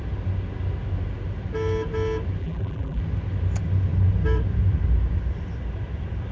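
Vehicle horn beeping twice in quick succession, then once more briefly a couple of seconds later, over the steady low rumble of a moving car on the road.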